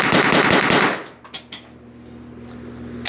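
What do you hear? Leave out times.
Derya TM22 .22 LR semi-automatic rifle fired as fast as the trigger can be pulled in a magazine dump.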